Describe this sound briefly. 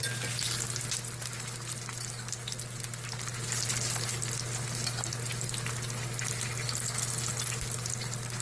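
Battered pork pieces for guobaorou sizzling and crackling as they fry in oil in a steel pan, over a steady low hum. Metal tongs clink against the pan now and then.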